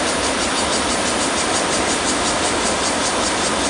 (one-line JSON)
{"title": "玉門關, 埔里鎮成功里, Nantou County - River and Cicada sounds", "date": "2016-07-27 14:22:00", "description": "river, on the Bridge, Facing downstream, Cicada sounds\nZoom H2n MS+ XY+Spatial audio", "latitude": "23.96", "longitude": "120.89", "altitude": "420", "timezone": "Asia/Taipei"}